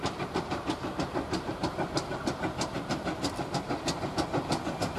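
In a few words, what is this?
steam locomotive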